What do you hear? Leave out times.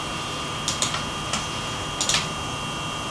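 Small cooling fan on a Radxa Rock 3A single-board computer running with a faint steady whine.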